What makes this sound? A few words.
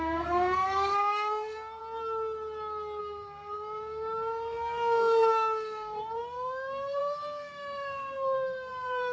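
siren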